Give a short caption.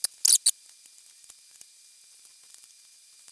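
Paper pages and dividers being handled in a ring-bound planner.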